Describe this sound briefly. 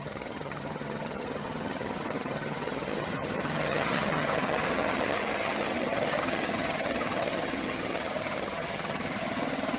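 Firefighting helicopter coming down and hovering low over water to fill its slung bucket: rotor noise with a high steady whine.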